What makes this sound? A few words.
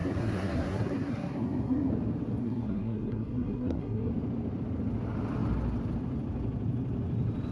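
auto-rickshaw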